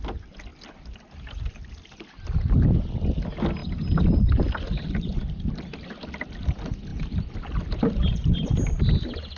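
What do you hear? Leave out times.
Canoe paddle strokes dipping and dripping in calm river water, with short high birdsong calls a few times.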